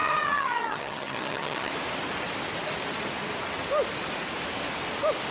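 Heavy rain pouring down, a steady hiss, picked up on a wet phone's microphone. It opens with a man's long yell lasting about a second, and two brief faint blips come near the end.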